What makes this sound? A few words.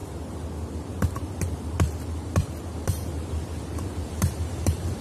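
hammer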